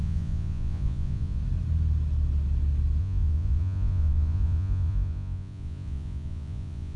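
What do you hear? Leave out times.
Off-road vehicle engine running with a low, steady drone, its pitch stepping up and down a few times as the revs change.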